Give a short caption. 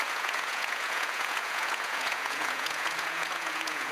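Concert audience applauding steadily: a dense mass of hand claps that keeps up without letting off.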